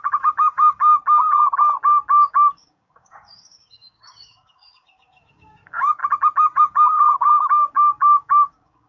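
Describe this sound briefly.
Zebra dove (perkutut) cooing.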